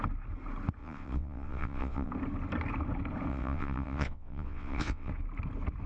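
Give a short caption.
Rushing river water splashing and churning against a kayak's hull and its bow-mounted camera through a riffle, with wind buffeting the microphone.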